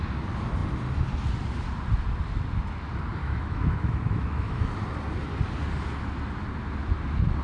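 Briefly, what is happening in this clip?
Wind buffeting the microphone in irregular low gusts, over the faint, steady sound of a car moving slowly some distance away.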